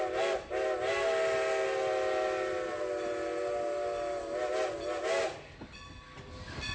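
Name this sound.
steam locomotive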